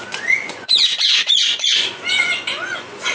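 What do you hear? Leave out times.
Rose-ringed parakeets chirping and squawking in a string of short calls that slide up and down in pitch.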